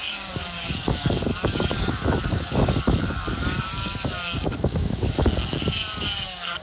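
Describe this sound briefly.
Handheld rotary power tool with a burr bit grinding into a stone arch: a motor whine that dips and rises as the bit bites into the stone and is eased off, over a gritty scraping.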